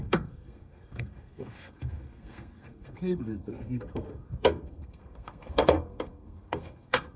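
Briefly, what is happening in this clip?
A plastic van interior trim panel being handled and pushed into place against the metal body: scattered clicks, taps and knocks of plastic, with quiet talk between two people.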